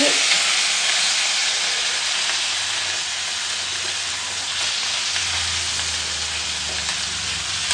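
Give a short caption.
Masala-coated fish frying in coconut oil in a hot pan: a steady sizzle.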